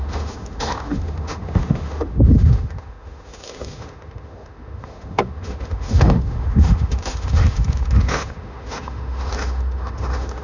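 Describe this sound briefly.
Footsteps crunching on gravel with phone handling noise as someone walks around the vehicle.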